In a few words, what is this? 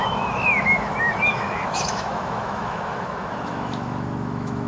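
goose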